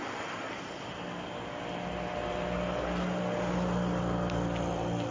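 Lit fuse of a 12-shot firework hissing and sparking on the ground before it fires. Under it, an engine drone, steady in pitch, swells and then fades near the end.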